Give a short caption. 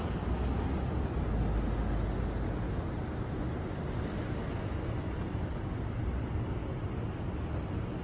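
Street traffic: vehicle engines and tyres on the road as cars and a pickup truck drive past.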